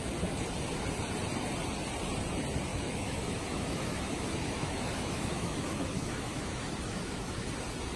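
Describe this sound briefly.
Steady rushing of a muddy river in heavy flood, its flow swollen by heavy rains.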